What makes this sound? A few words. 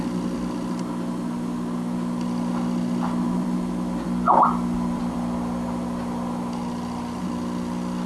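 hum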